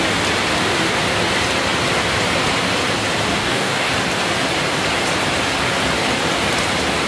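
Heavy rain falling steadily, an even hiss with no breaks.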